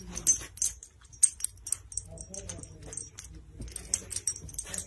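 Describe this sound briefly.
A small dog sniffing and nuzzling at a swaddled newborn's blanket.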